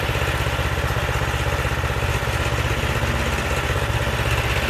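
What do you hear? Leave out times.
Predator gasoline engine on a Harbor Freight portable sawmill running steadily at idle.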